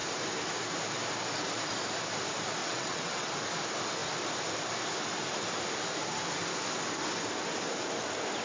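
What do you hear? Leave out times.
Steady, even rushing noise that does not change, with no distinct peeping standing out.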